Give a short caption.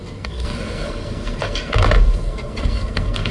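Steel blade scraping the blackened, electrolysis-treated surface off an iron nail on cardboard, in short irregular strokes.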